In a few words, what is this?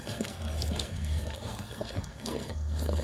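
puppy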